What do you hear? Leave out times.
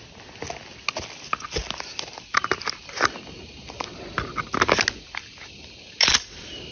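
Metallic clicks and clacks of a Glock 17 pistol being handled and its slide worked.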